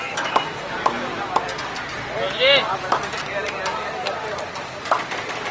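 Sharp metallic knocks of long frying ladles striking a large puri-frying wok (karahi): three quick knocks about half a second apart, then a louder single knock, and one more near the end, over street-stall background noise. A short voice call is heard in the middle.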